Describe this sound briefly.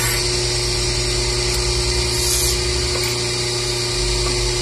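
Electric wood lathe running with a steady motor hum while a turning tool cuts into the spinning wood in repeated rough, scraping bursts.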